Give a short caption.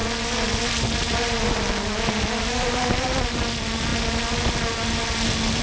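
3DR Solo quadcopter's motors and propellers buzzing steadily in flight, with a slight wavering in pitch, over low wind rumble on the microphone.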